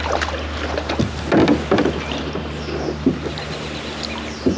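A few knocks and bumps on a plastic kayak, the loudest about a second in, with smaller ones after it.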